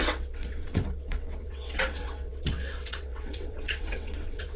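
Eating sounds: moist mouth clicks and smacks from chewing starch fufu and fish eaten by hand, with fingers working the soft dough, and about half a dozen sharper clicks scattered through.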